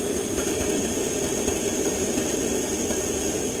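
Prepo butane camp stove burner hissing steadily, just turned up.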